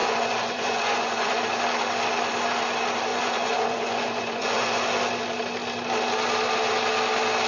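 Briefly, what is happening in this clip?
Drill press running as a light-duty milling machine, its cutter taking a side cut in a workpiece held in a cross-slide vise fed by a hand-cranked lead screw. A steady motor hum sits under the cutting noise, which rises and falls as the feed goes on.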